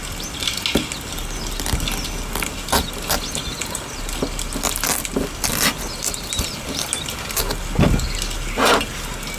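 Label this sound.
frogs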